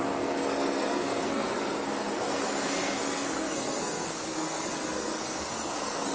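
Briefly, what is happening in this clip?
Jorns decoiler's electric drive motor running the coil mandrel: a steady machine noise with a hum and a high whine.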